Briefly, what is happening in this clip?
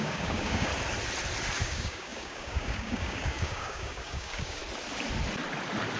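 Water rushing and splashing along the hull of a sailing yacht under way under sail, as a steady hiss of waves.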